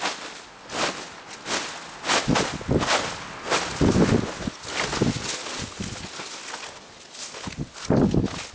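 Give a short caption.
Rustling and crackling of dry cardboard, wire mesh and withered potato stems as a potato tower is pulled apart by hand.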